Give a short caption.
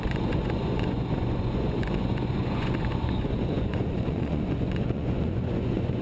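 Motorcycle cruising at steady road speed: the engine's constant drone mixed with the rush of wind on the microphone.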